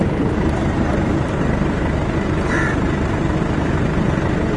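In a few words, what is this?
crow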